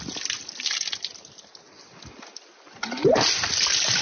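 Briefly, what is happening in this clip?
Water pouring from an outdoor stainless-steel spout and splashing over a bunch of freshly pulled carrots as they are rinsed.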